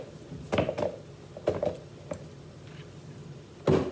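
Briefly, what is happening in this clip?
A Nike Mike Trout baseball cleat handled close to the microphone: a few soft knocks and rubs.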